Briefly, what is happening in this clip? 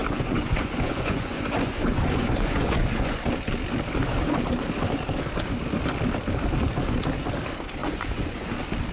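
Specialized Status full-suspension mountain bike descending a rocky forest trail at speed: a continuous rattle of knobby tyres over dirt and loose stones, dense with knocks and clatter from the bike as it runs over rocks.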